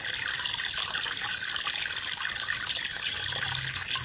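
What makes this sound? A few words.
water stream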